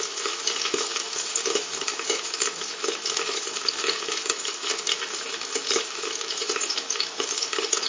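Eggplant slices frying in oil in a thin frying pan under a glass lid: a steady sizzle with dense crackling and popping. The slices were frozen raw and thawed, so they carry plenty of water into the hot oil.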